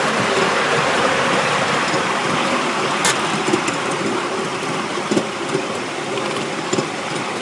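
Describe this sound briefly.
5-inch-gauge miniature steam locomotive running on its track.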